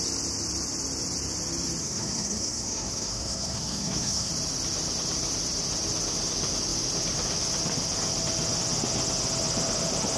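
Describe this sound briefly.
Insects drone steadily and high-pitched throughout.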